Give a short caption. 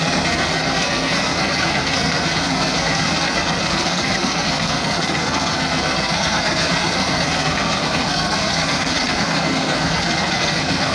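Farm tractor running steadily under load as its front-mounted reaper cuts standing wheat: a continuous, even engine drone with no change in speed.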